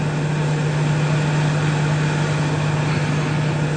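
Hot air rework station blowing at a low air setting while reflowing solder under a small board connector: a faint, steady hum with a soft even hiss.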